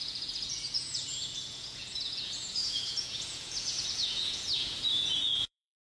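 Birdsong: a busy run of high chirps, trills and quick downward-sweeping notes over a faint low hum, cutting off abruptly near the end.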